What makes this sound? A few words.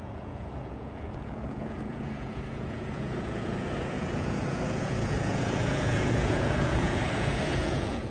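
mini monster truck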